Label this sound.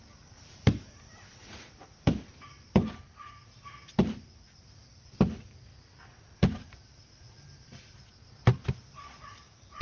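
tool strikes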